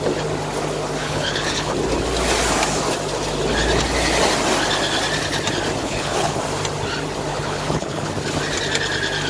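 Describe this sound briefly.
Wind and rushing, breaking water along a sailboat's hull under way in rough seas, over a steady low hum.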